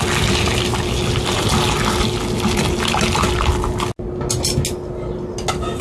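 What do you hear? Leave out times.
Hot broth poured from a pot through a fine-mesh strainer into a glass bowl, straining out the simmered konbu, dried shrimp and bonito.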